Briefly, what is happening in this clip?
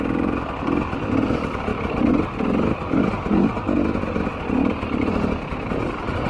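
Two-stroke 300 cc enduro motorcycle engine heard on board, revving up and down continuously as the bike is ridden over a rough trail.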